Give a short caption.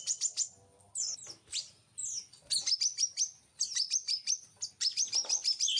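Brown-throated sunbird (kolibri kelapa) singing in fast, high-pitched trilled phrases of rapidly repeated notes.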